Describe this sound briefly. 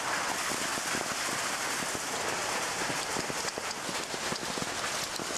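Hail and torrential rain pelting the ground and roofs in a dense, steady hiss that does not let up.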